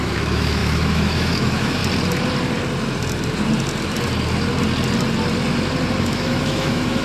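A motor vehicle's engine running steadily with road noise while moving slowly.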